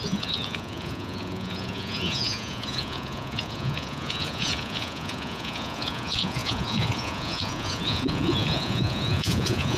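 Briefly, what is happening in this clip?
Bicycle rolling along a paved path.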